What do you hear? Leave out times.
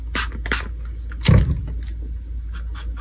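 Small handling noises at a craft table.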